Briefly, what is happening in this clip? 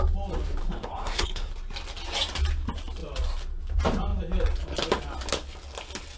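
Foil trading-card pack wrappers crinkling and tearing as hands handle and open packs, in scattered short bursts, over a low steady hum.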